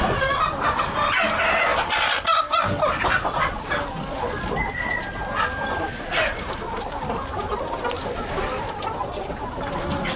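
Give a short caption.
A large flock of Light Brahma chickens clucking and calling over one another, with a rooster crowing among them.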